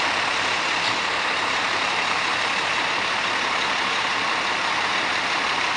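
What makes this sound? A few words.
fire truck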